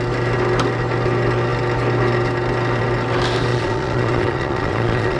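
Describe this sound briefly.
Benchtop drill press motor running with a steady hum while a countersink bit cuts deeper mounting holes in an expanded-PVC speaker adapter ring.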